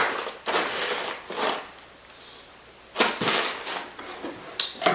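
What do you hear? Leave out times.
Rustling and crinkling of a paper towel roll and plastic items being handled on a countertop: several brisk rustles, a short pause.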